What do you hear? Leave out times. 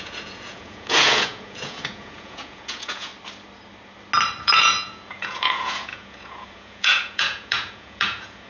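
Blacksmith's hammer striking red-hot angle iron on a steel anvil.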